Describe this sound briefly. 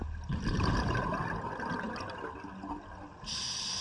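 Scuba diver breathing underwater through an open-circuit regulator, heard in slow cycles: a short hiss of inhaled gas.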